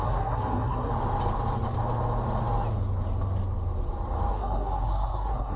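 Ural timber truck's YaMZ-238 V8 diesel running steadily while driving; about three seconds in, the engine note drops a little lower and holds there.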